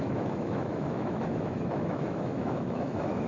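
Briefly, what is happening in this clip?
Black Hawk helicopter flying low overhead: a steady, loud rush of rotor and engine noise.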